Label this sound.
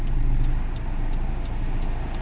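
car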